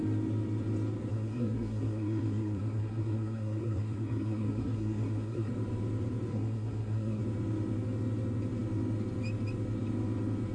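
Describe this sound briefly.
Tigercat 620 skidder's diesel engine running steadily, heard from inside the cab as a deep, even drone with a faint whine above it.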